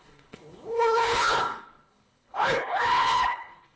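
Two long, drawn-out kiai shouts from kendo fencers, each voice rising and then held at a steady pitch for about a second. The first comes about a second in and the second, sharper at its start, follows a second later.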